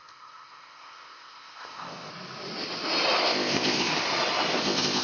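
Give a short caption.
Regional passenger train approaching and passing close by.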